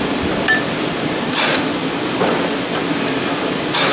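A single light metal clink as a bolt is started by hand through a clutch pressure plate into the flywheel, with two short hissy scrapes about one and a half seconds in and near the end.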